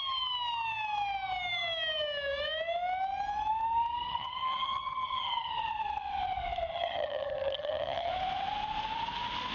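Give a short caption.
Police sirens on an emergency run.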